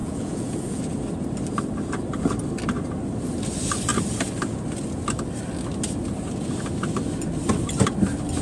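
Car cabin noise from a car rolling slowly: a steady low rumble with scattered light clicks and ticks.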